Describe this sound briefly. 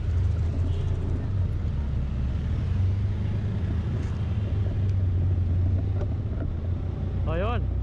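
Steady, fluctuating low rumble of wind buffeting the microphone of a moving rider, mixed with city road traffic.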